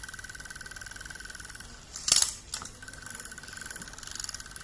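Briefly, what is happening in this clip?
Small electric motor of a battery-powered spinning bird-on-a-wire cat toy whirring with a steady whine, punctuated by a few sharp plastic clicks as the cat grabs the toy bird.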